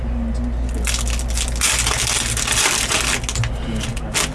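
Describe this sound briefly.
Foil trading-card pack wrappers crinkling and tearing as they are ripped open by hand, in irregular crackles throughout, over a low steady hum.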